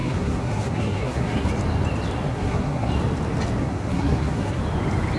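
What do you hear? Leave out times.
Steady low city background rumble, with small birds chirping on and off throughout.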